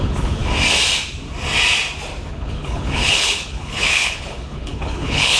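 Fairbanks Morse Model R 80 hp stationary engine running slowly: a steady low rumble with hissing puffs that come in pairs about every two seconds.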